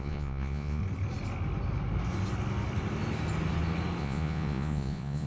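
Engine and road noise of a moving road vehicle, a steady low rumble whose engine note rises a little around halfway and falls back near the end.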